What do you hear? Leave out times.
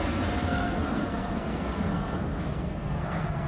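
Jet airliner passing close by: the loud engine noise carries a whine that slowly falls in pitch as the aircraft goes past.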